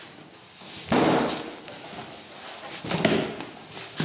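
Cardboard carton flaps being folded open and handled by hand, with two louder scraping thumps of cardboard, about a second in and again about three seconds in.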